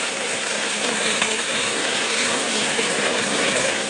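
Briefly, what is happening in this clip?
Lockheed Super Constellation's Wright R-3350 radial piston engines running steadily on the ground just after start-up, propellers turning. The sound is loud and even.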